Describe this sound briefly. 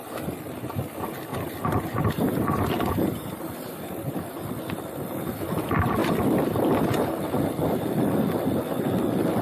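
Wind buffeting the chest-mounted camera's microphone on a mountain bike ride down a dirt track, mixed with tyre rumble and scattered knocks and rattles from the bike over bumps.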